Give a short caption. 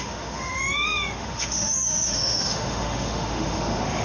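A juvenile long-tailed macaque crying: about five clear, whistle-like whimpering calls, each arching up and down in pitch.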